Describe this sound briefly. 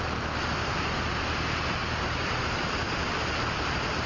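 Single-engine propeller plane in cruise: a steady engine and propeller drone under a loud rush of airflow.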